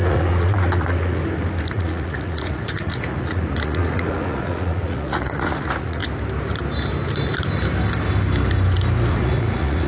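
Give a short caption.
Ginger cat crunching and chewing dry kibble, a quick irregular run of small crisp cracks.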